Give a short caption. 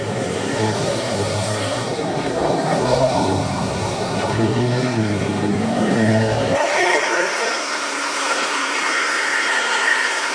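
Truck-mounted ladder lift running: its engine and hydraulic boom drive give a steady mechanical whine whose pitch shifts as the boom moves.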